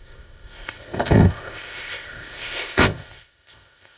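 A sleeper-cab storage drawer slides on its runners about a second in, then shuts with one sharp bang about three seconds in, the loudest sound.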